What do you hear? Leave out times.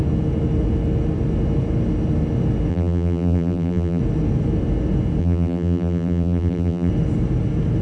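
Steady engine and airflow noise inside the cabin of a Boeing 737-300 climbing out.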